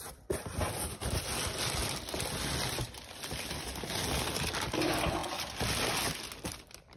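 Plastic bag packaging and a cardboard shipping box crinkling and rustling as parts are unpacked by hand, with a louder crackle about four and a half seconds in. The handling stops about six and a half seconds in.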